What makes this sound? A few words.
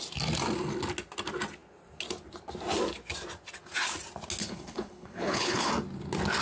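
cardboard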